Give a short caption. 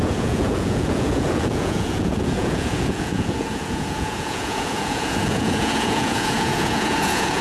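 Road traffic with the two-tone siren (Martinshorn) of fire-service vans on an emergency run, at times faint under the traffic noise.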